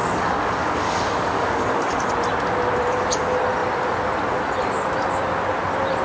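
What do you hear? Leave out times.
Steady outdoor rumble, like distant traffic or wind.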